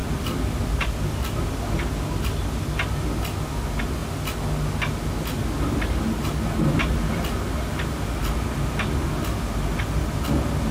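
Regular ticking, about two ticks a second, over a steady low hum.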